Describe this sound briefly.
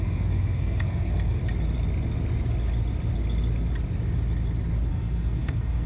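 Classic cars and hot rods driving slowly past one after another, their engines running at low revs.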